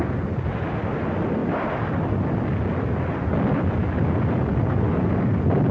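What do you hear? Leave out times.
Battle sounds on an old film soundtrack.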